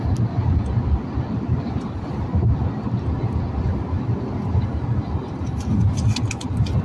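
Road and engine noise inside a car moving at highway speed: a steady low rumble, with a few light clicks near the end.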